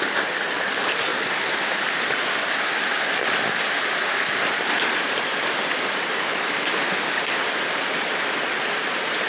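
Steady rain falling, an even hiss with a few sharper ticks of individual drops here and there.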